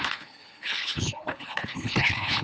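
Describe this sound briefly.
Speech only, from an old filmed interview being played back, with a faint steady high tone underneath.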